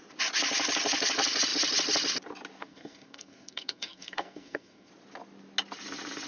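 A vintage Anchor hand plane's cast-iron sole scraped back and forth on sandpaper for about two seconds, lapping it flat. Then a few scattered clicks and taps, and near the end a sharpening stone rasping steadily over the steel plane iron.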